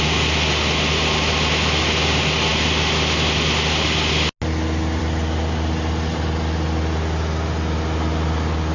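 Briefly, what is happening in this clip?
Light high-wing plane's piston engine and propeller droning steadily in cruise, heard inside the cabin.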